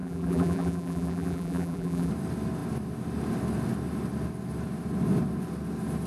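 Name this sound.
bus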